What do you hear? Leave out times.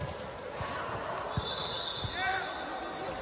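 Indoor volleyball rally on a sports court: sneakers squeaking on the floor in short high squeals, sharp knocks of the ball being hit, and players' voices calling in the background of a large hall.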